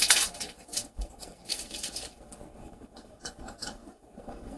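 Fingers scratching and prying at the sealed lid of a small candy tin: short rustling swishes in the first two seconds, then scattered small clicks and scrapes.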